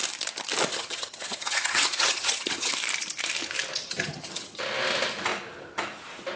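Thin clear plastic wrapper around a Kinder Surprise toy crinkling as it is handled and torn open: a dense run of sharp crackles for about four seconds, then quieter handling that fades out.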